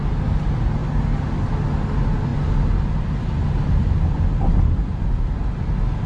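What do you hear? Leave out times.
Steady road and engine noise of a Toyota car cruising on a highway, heard from inside the cabin: a low, even rumble of tyres and engine.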